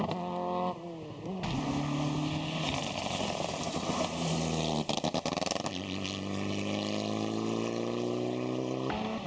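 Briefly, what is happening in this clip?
Rally car engines revving hard under full throttle up a hillclimb course: the engine note climbs and drops back again and again with gear changes, as one car after another passes.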